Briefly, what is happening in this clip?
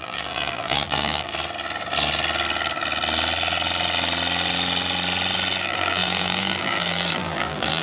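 Belarus tractor's diesel engine running under load, hauling a heavily loaded sugarcane trolley.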